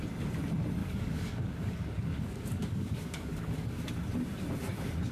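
ET2M DC electric multiple unit running at speed, heard from inside the carriage: a steady low rumble of wheels on rails with occasional light clicks over the rail joints.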